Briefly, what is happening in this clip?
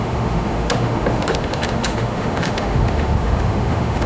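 A screwdriver and its screws clicking and tapping against a lawnmower engine's plastic recoil-starter cover as the cover is refitted: scattered small clicks.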